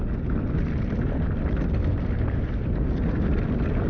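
Mountain bike running fast down a dirt singletrack: a steady rumble of tyres on dirt and rocks with the bike rattling in a dense run of small clicks, and wind on the camera microphone.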